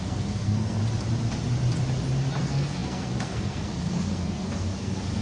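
Low steady hum of an engine running, its pitch drifting slightly, with a few faint clacks from skateboards on the ramps.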